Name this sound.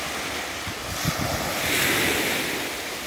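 ocean waves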